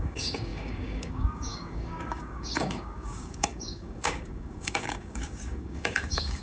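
Light, sharp clicks and taps from a small steel-plate phone holder wrapped in aluminium tape being handled and pressed with the fingers, scattered through the second half with a quick double click near the end.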